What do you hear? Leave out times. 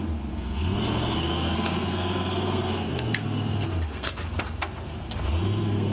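Off-road rock-crawling rig's engine revving repeatedly under load, climbing and dropping back in pitch many times as it works over rocks, with now and then a sharp knock.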